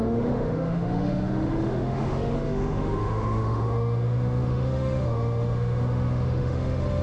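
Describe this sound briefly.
Heavily cammed Roush Mustang V8 at wide-open throttle, heard from inside the cabin, its pitch climbing steadily as the car pulls through the gears.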